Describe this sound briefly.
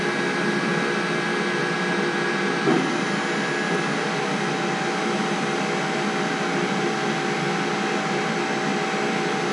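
Model 54 electric tube bender's motor running steadily while it bends a steel tube to 44 degrees.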